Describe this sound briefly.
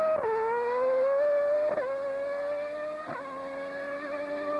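Ferrari F93A Formula One car's V12 engine at high revs as it passes and pulls away.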